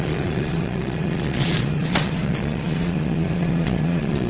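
Steady low room hum with a constant pitch, with a couple of faint light clicks a little under two seconds in.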